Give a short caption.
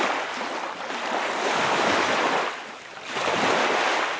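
Small wind-driven waves washing onto a sandy lakeshore.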